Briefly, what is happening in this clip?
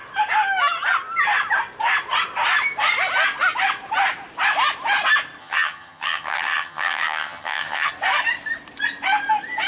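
A pack of Podenco Andaluz hounds yelping and barking in quick, overlapping cries as they hunt a rabbit through the brush.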